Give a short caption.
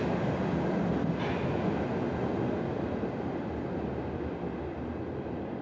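Berlin U-Bahn type D57 'Dora' train.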